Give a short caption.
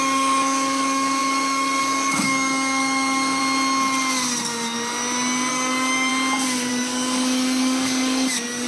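Sujata electric juicer's motor running steadily with a high whine while juicing carrots and beetroot.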